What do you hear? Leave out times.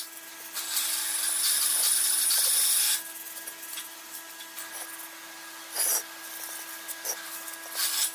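Metal hand tools and compressor parts clinking and scraping.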